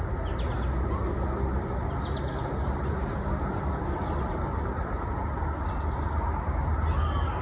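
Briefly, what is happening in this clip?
Steady high-pitched insect drone from a summer chorus of cicadas and crickets, unbroken throughout.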